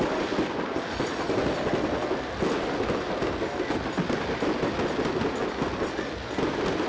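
Fireworks bursting and crackling: a dense, unbroken run of rapid pops and bangs.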